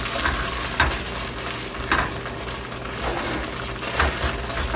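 Wooden spoon stirring and scraping a thick, dried-down coconut and sweet potato sweet (dulce de coco con batata) against an aluminium pot, in irregular strokes about once a second.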